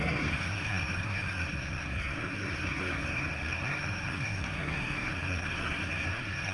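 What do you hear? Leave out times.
Buell Lightning X1's air-cooled V-twin engine running at low revs.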